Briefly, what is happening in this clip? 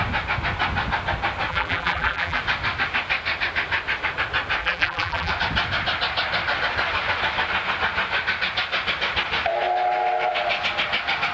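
Steam locomotive 3801, a 38 class Pacific, working hard as it approaches: its exhaust beats grow louder and come in a steady rhythm.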